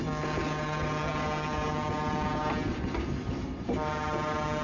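Train whistle sounding two long blasts, the first lasting about two and a half seconds and the second starting about a second later, over the steady rumble and clatter of the rolling train.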